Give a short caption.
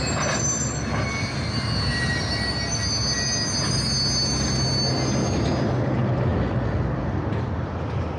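Union Pacific maintenance-of-way freight cars rolling slowly past, their wheels squealing on the rail in several high, steady tones over a low rumble.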